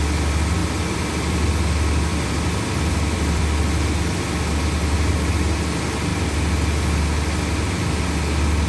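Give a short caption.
Diesel engine of a stopped passenger train idling: a steady low drone.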